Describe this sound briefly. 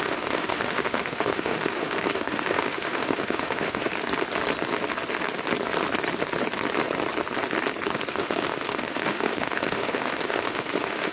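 Steady rain falling, a dense run of small drop ticks over an even hiss.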